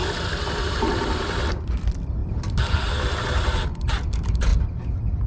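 Milwaukee cordless power driver running in bursts: a run of about two seconds, a pause, another run of about a second, then a few short blips.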